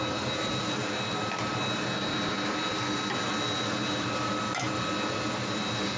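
Steady fan hum of bench equipment with a faint high whine, broken by a few small clicks. The loudest click comes about three quarters of the way through.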